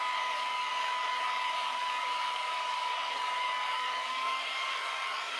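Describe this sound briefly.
Corded electric drill with a mixing paddle running steadily at speed, stirring liquid in a plastic bucket.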